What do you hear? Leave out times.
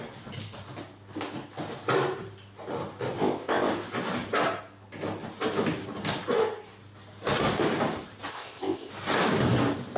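Cardboard shipping carton being cut open and pulled off a new chest freezer: irregular tearing, scraping and knocks of cardboard.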